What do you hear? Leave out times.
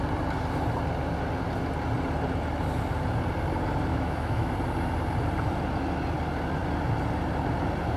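Diesel engines of a JCB backhoe loader and a tipper truck running steadily as the backhoe pushes the stranded truck, a constant drone with no sharp changes in revs.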